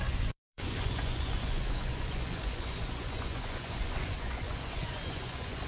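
Steady rushing noise with a strong low rumble, typical of wind on the microphone, with a few faint bird chirps in the middle; the sound cuts out for a moment just under half a second in.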